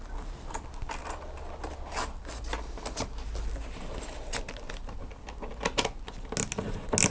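Stainless steel Jubilee (worm-drive) hose clip being fitted around flexible plastic ducting and tightened with a screwdriver: the metal band scraping and jangling, with scattered small clicks that are sharper near the end as the screw is turned.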